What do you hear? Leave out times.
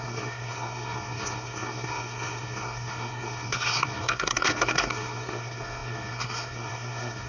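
Puppies scuffling and chewing at a foam Croc shoe on carpet: quiet scratching.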